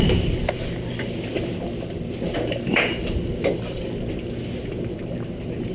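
Metal spoon stirring rice in water in a stainless steel pot, with a low swishing and a few light clinks of the spoon against the pot, the loudest a little past the middle.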